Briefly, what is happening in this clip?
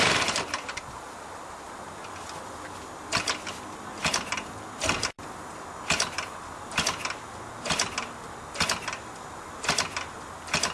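Brand-new Zenoah G62 62 cc two-stroke single-cylinder model-aircraft gasoline engine with a 23x8 wooden propeller, being started by flipping the prop by hand.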